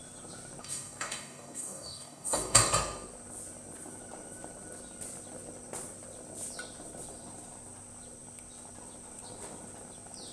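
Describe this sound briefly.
A rooster crowing.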